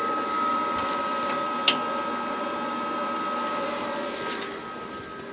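Setworks stepper motor, a 5 A, 570 oz-in unit on a 40:1 gearbox, giving a steady high whine that fades out about four and a half seconds in, with a single click about one and a half seconds in.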